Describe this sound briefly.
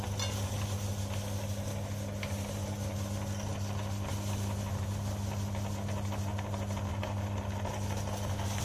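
Belt-driven metal meat grinder running with a steady motor hum while Oreo cookies are fed in and ground.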